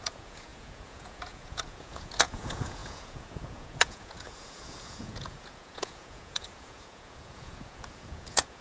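Several sharp, irregular clicks and knocks, about seven in all and loudest near the middle, over a faint low rumble.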